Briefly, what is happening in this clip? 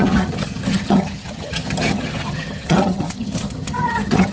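A wood fire crackling under a cooking pot, with sharp snaps and a few short wavering animal calls.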